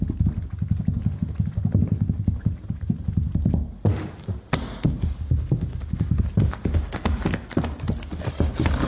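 Hands squishing, poking and pressing a soft slime dusted with powder against a tabletop: a rapid, irregular run of soft wet squelches and thuds, with crisper popping clicks from about three and a half seconds in.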